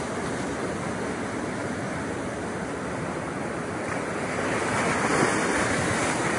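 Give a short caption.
Ocean surf washing and breaking over shoreline rocks.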